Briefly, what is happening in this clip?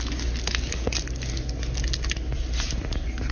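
Shih Tzu puppies chewing and mouthing a plush toy and tussling on a fabric dog bed: irregular soft rustles and clicks close by, over a steady low hum.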